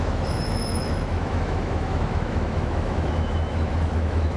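EMD diesel locomotive engine running out of sight, a loud steady low rumble with a slight pulse. A brief thin high squeal sounds about half a second in.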